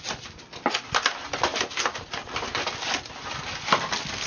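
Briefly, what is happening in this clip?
Foil wrappers crinkling and small cardboard blind boxes being pulled open by hand, a busy, irregular run of crackles and rustles.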